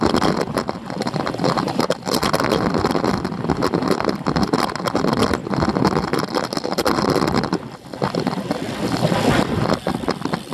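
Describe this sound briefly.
Wind rushing and buffeting on the microphone of a camera riding along on a road bike descending at speed.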